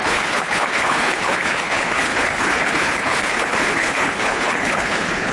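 Crowd applauding, a dense steady patter of many hands clapping that eases off slightly near the end.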